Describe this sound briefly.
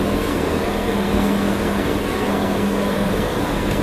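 Steady background hum and hiss of room noise.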